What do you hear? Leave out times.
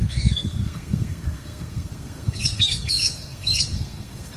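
Small birds chirping.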